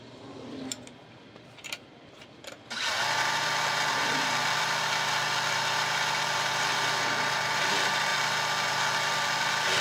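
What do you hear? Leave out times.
A few light metallic clicks and taps.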